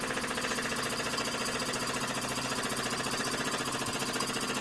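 Model steam traction engine's cylinder running steadily on the bench with a rapid, even beat. It is running free with no drive belt, and its slightly misaligned ports let a little steam escape on each exhaust stroke.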